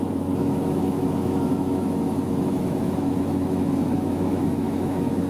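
Light aircraft's engine and propeller, heard inside the cabin in flight: a loud, steady drone with no change in pitch.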